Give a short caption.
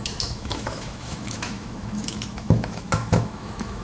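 Small hard plastic and metal parts being handled during the teardown of an inline RJ45 Ethernet coupler: scattered clicks, taps and scrapes with a few sharper knocks, over a steady low hum.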